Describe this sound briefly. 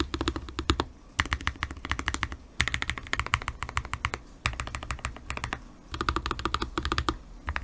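Typing on Lofree Flow low-profile mechanical keyboards with stock linear switches.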